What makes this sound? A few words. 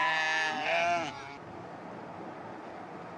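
sheep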